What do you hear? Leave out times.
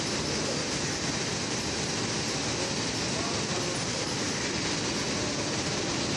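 Automatic cup-packaging machine running at production speed: a steady mechanical clatter from its conveyor and moving stations under a constant hiss, with no let-up.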